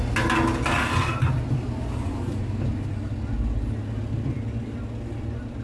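A metal socket and extension clattering as they are handled over a washing machine agitator, with a sharp click about one and a half seconds in. A steady low rumble runs underneath.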